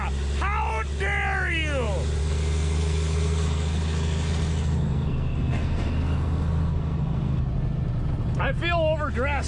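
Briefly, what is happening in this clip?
Caterpillar diesel of a 1983 Peterbilt 362 cabover running under load while driving, heard from inside the cab.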